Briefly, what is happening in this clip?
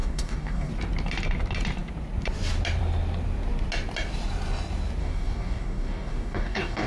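Scattered metal clinks and clicks as a bolt and nut are fitted and tightened with an Allen key at the handle pivot of a metal drill stand, over a low steady hum.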